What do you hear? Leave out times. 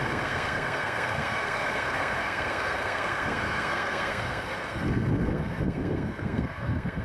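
A train passing close by on the track.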